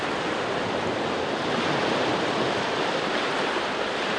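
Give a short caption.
Small sea waves washing onto a pebbly shore and over low rocks.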